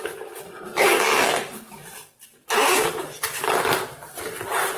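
Zipper on a LEO fishing bag's front pocket being pulled open in several short strokes, with the fabric rustling under the hands.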